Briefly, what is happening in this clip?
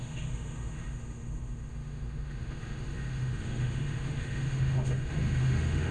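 Car engine and road noise heard from inside the cabin.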